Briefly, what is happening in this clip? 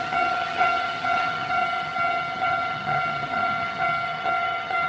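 Hankyu Series 9300 electric train running past a Japanese level crossing while the crossing bell rings.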